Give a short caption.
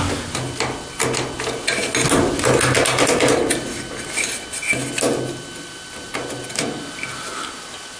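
Clicks and scraping, rubbing noise from a finger pressing and working at the buttons of a lift's control panel.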